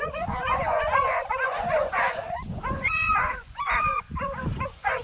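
A pack of beagles baying, many voices overlapping as they run a rabbit's track. The chorus thins to separate calls in the last second or two. Wind rumbles on the microphone underneath.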